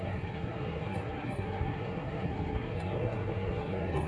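Scania K320UB diesel city bus heard from inside the cabin while under way: a steady engine and road rumble with a steady whine over it and occasional faint high ticks.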